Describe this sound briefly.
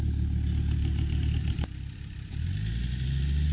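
A Land Rover four-by-four's engine worked hard off-road, revving up and easing off over and over, its pitch climbing and dropping repeatedly with a few brief falls in loudness.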